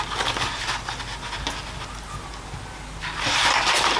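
Fabric rustling and sliding as two clipped layers are handled and lifted, with a sharp click near the end.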